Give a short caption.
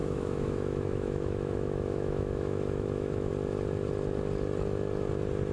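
A motorcycle's engine running while riding, with a low rumble from the road.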